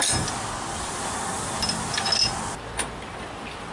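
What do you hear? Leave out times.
Steel washers and a socket clinking as they are fitted onto a bolt.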